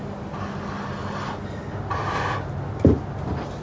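Two short puffs of breath blown through a straw to push wet alcohol ink across a card, followed by a sharp knock about three seconds in.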